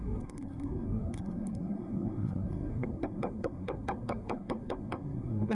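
A white cockatoo's beak clicking rapidly, about ten sharp clicks at roughly five a second, over a steady hum.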